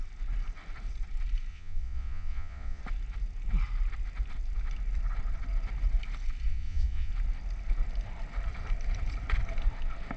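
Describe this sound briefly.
Bicycle rolling over cracked, rough asphalt, with wind buffeting the action camera's microphone as a steady low rumble and many small clicks and rattles from the bumps.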